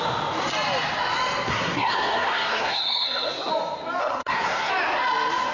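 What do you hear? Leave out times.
Basketball game sounds in a gym: the ball bouncing on the court in repeated knocks, mixed with players' and spectators' voices echoing in the large hall.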